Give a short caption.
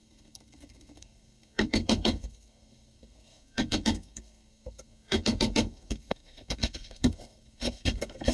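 Groups of quick, light taps from a small hammer striking a small metal block set on a wooden hand-plane body. There are several rapid strikes in each group, with pauses between the groups.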